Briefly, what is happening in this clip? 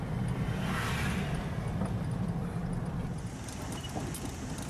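Vehicle engine running and road noise while driving, a steady low hum throughout.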